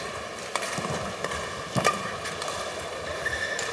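Badminton rally: a shuttlecock struck back and forth by rackets, a few sharp hits roughly a second apart, with players' footwork on the court.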